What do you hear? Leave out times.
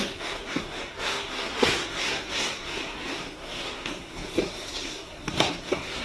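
Moulded paper-pulp packaging tray scraping and rubbing against the cardboard laptop box as it is slid out.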